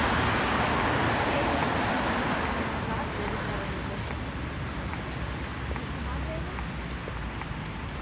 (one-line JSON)
{"title": "Osloer/Stockholmer Straße, Berlin, Deutschland - Osloer/Stockholmer Straße, Berlin - heavy traffic, passers-by", "date": "2012-10-13 14:39:00", "description": "Osloer/Stockholmer Straße, Berlin - heavy traffic, passers-by.\n[I used the Hi-MD-recorder Sony MZ-NH900 with external microphone Beyerdynamic MCE 82]", "latitude": "52.56", "longitude": "13.38", "altitude": "43", "timezone": "Europe/Berlin"}